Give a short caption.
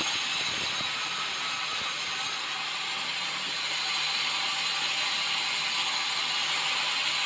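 Sawmill band saw running steadily while a red meranti log is fed through it, the blade sawing along the log.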